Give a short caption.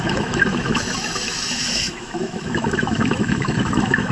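Scuba regulator breathing heard underwater.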